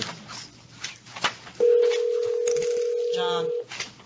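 Telephone ringback tone heard over the room's conference phone: one steady ring lasting about two seconds, starting a little under two seconds in, the sign that the dialled call is ringing at the other end and not yet answered.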